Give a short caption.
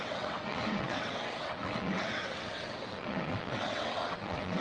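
Vacuum cleaner running steadily.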